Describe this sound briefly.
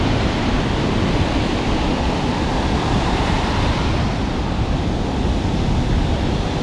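Ocean surf breaking and washing up over the sand in the shallows, swelling louder a couple of times as waves run in, with wind buffeting the microphone.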